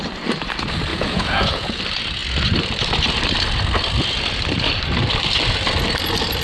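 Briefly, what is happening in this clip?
Mountain bike riding fast down dirt singletrack: knobby tyres crunching over dry pine needles, leaves and twigs, with frequent sharp clicks and knocks from the bike over bumps and roots.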